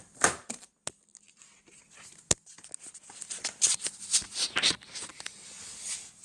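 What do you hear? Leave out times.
Handling and rustling noise as a hand moves about a car's open door and interior.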